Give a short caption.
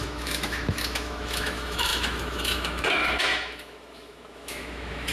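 Hand tools clicking and clattering on metal as a mechanic works on the car, an irregular run of small clicks.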